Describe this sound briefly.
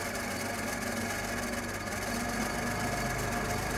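A small 6V Meccano electric motor and its gearing running steadily as it drives a Meccano model tram along its track, a continuous whirring hum with a higher whine.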